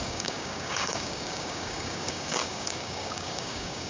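A handful of short, sharp clicks and taps at irregular spacing over a faint steady hiss, the loudest about two and a half seconds in.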